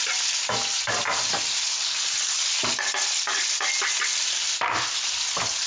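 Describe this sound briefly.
Pork neck slices sizzling steadily as they sear in hot lard in a frying pan over high heat.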